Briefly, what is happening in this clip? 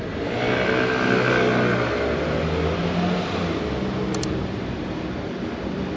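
A motor vehicle passes close by.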